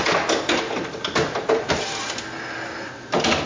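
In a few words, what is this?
inkjet printer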